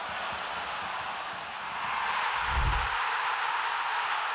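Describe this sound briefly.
Steady noise of a large stadium crowd.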